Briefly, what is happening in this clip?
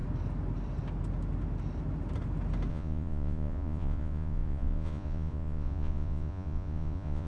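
Steady car engine and road noise, a continuous low rumble from a car being driven.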